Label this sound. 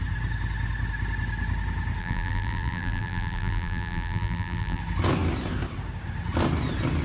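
motorcycle engine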